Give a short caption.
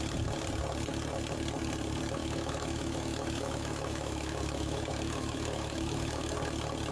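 1948 Sea King 5 HP two-stroke outboard motor running steadily in a test barrel of water on its break-in run after a rebuild.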